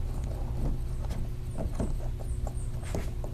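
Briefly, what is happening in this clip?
Light, scattered clicks and rubbing as braided anchor-trolley cord is worked through a plastic pulley on a kayak's hull, over a low steady hum.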